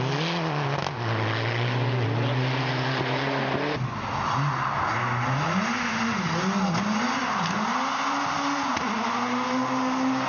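Rally car engines revving hard, the pitch rising and falling as the throttle is worked and gears are shifted. The sound changes abruptly about four seconds in, to a Škoda Fabia S2000 engine rising and falling in quick surges and then holding a steady high pitch, and changes abruptly again near the end.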